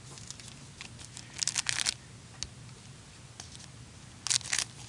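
A trading-card pack's wrapper being torn open and crinkled in two short bursts, about two seconds in and again near the end, with a few light ticks of handling in between.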